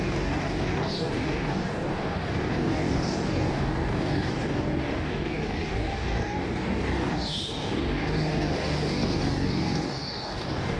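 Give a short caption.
Go-kart engine running hard, heard from the driver's seat, its pitch slowly rising and falling with speed.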